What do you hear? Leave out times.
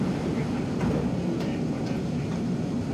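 Steady hum of a Singapore MRT train standing at an underground platform with its doors open: its air-conditioning and onboard equipment drone under the noise of the station.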